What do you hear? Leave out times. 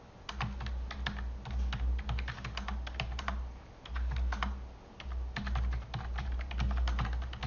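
Typing on a computer keyboard: runs of quick key clicks with short pauses between words, over a low hum that comes and goes.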